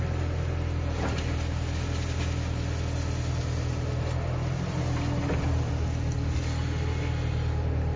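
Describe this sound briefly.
Kato crawler excavator's diesel engine running steadily at working revs as the machine digs, a loud, even low drone with a few faint knocks.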